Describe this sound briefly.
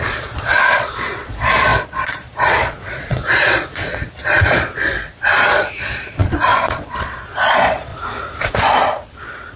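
A woman's heavy, pained breathing.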